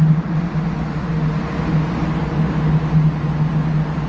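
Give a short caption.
Car engine and tyre noise heard from inside the cabin while driving.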